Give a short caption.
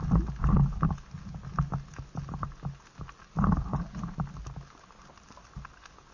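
Underwater sound of a freediving spearfisher moving in the water, heard through the camera housing: irregular bursts of muffled low rumbling and knocking.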